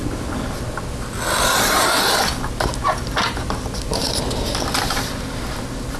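Paper being handled on a desk: one rustle about a second long, then scattered light clicks and rustles.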